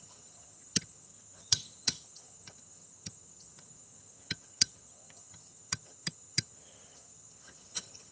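Sharp knocks of a steel tomahawk head striking roasted hickory nuts on a rock to crack their hard shells, about ten separate strikes in irregular clusters.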